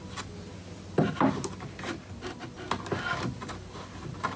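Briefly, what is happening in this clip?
Hand router plane cutting a shallow butt-hinge mortise in wood: irregular small scrapes, slices and clicks as the blade is worked across the grain.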